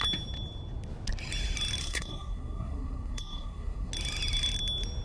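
Spinning reel being cranked in three short bursts, its gears whirring with a thin high whine, with a few sharp clicks in between.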